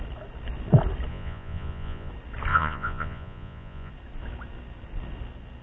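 Water sloshing around a camera in shallow sea water, muffled, over a steady low rumble. There is a sharp low thump about a second in and a brief splash near three seconds, as the camera comes up through the surface.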